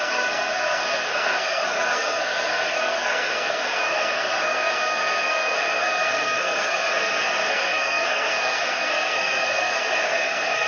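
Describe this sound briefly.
Craft heat tool running steadily, blowing hot air onto a card to dry wet watercolour ink: an even whir of rushing air with a steady motor whine.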